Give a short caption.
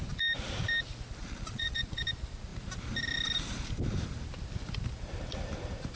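Handheld metal-detecting pinpointer beeping as it is pushed through the dug soil: short beeps all at the same pitch, single and in quick groups.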